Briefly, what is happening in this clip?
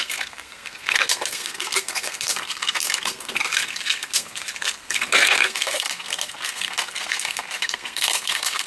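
Thin clear plastic RC car body being handled and flexed, crackling and clicking.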